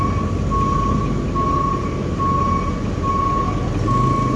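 A truck's reversing alarm beeping steadily, a long beep a little more than once a second, over the low rumble of a diesel truck engine.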